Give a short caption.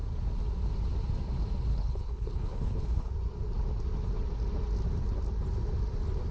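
Wind rushing over an action camera's microphone on a bicycle at racing speed: a loud, steady rumble, mixed with road and tyre noise and scattered faint ticks.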